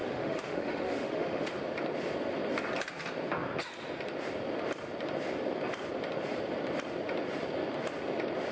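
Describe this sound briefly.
Old Tangye stationary engine running, its valve gear clicking in a steady rapid rhythm.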